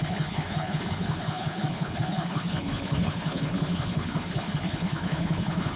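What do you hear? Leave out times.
Custom Yamaha XV750 cafe racer's air-cooled V-twin idling through its custom exhaust, a steady run of low exhaust pulses.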